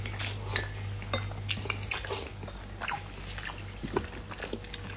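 Close-up chewing: scattered soft crunches and small mouth clicks over a low steady hum.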